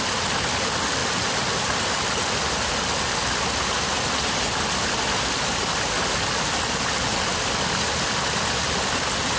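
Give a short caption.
Water from a man-made stone garden waterfall cascading over rocks into an ornamental pool: a steady rushing hiss that stays the same throughout.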